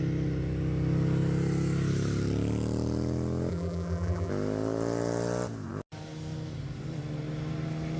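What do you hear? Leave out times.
Motorcycle engines accelerating through a bend, the pitch climbing through the gears in repeated rising sweeps.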